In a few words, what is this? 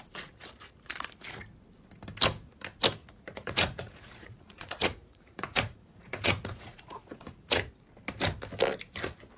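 slime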